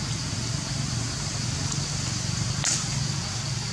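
Steady low rumble of road traffic with a steady high hiss over it, and one sharp click about three seconds in.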